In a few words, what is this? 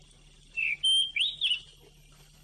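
magpie-robin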